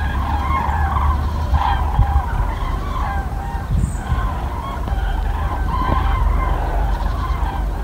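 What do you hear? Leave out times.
A migrating flock of common cranes calling overhead in flight: many overlapping trumpeting calls without a break.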